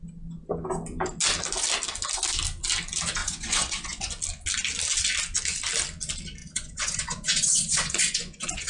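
Trading cards being slid into plastic card sleeves: a steady run of short, scratchy plastic rustles and scrapes.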